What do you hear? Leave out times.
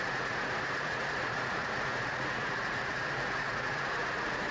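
Twin Wright R-2600 radial engines and propellers of a B-25 Mitchell in flight, a steady, unchanging drone heard from inside the bomber's nose compartment.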